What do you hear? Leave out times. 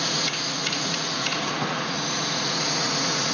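Vacuum pump of a stone vacuum lifter running with a steady hum.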